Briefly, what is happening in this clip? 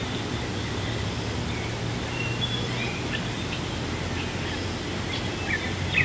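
Wild birds chirping and calling, many short scattered chirps throughout, over a steady low hum.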